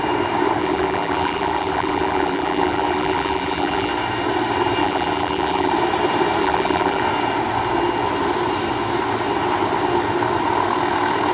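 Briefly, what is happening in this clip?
A Sikorsky S-64 Skycrane heavy-lift helicopter and a small light helicopter hovering together: a loud, steady drone of rotors and turbine engines with a thin, steady high whine over it.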